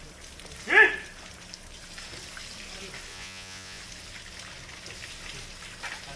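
Garden hose spraying water over an elephant's wet hide and into the puddle around it: a steady, rain-like patter. About half a second in, one short high-pitched call rises and falls over it.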